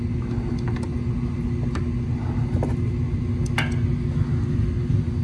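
Oil filter pliers gripping and turning a tight spin-on oil filter: scattered small clicks and scrapes of metal jaws on the filter can, with a sharper click about three seconds in and a short rustle near the end, over a steady low hum.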